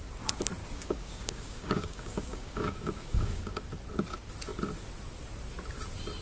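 Shiba Inu puppy gnawing on the edge of a wooden plank: quiet, irregular little clicks and scrapes of teeth and claws on wood.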